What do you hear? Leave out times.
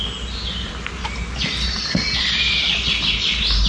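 Woodland ambience: small birds chirping, broken by a few sharp clicks.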